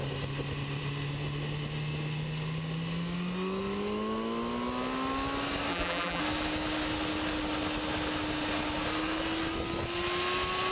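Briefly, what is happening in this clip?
Sport motorcycle engine heard from on board, pulling away and accelerating.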